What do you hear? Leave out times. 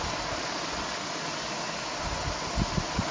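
Steady background hiss, with a few soft, short knocks as an oil pastel is worked over paper on a drawing board.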